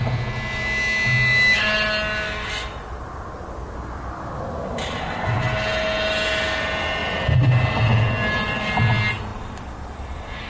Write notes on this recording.
'soundwalk' between Bridport and West Bay. Binaural recordings of underpass traffic and gates.